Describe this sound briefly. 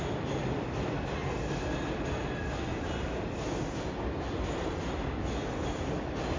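New York City subway train running on the track at a station platform.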